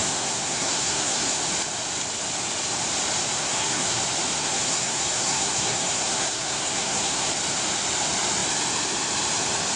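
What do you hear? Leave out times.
Small waterfall on a forest stream: water rushing steadily over rock ledges.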